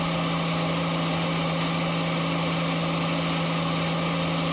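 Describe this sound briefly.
Diesel engine of a Case crawler dozer running at a constant speed, a steady, unchanging drone.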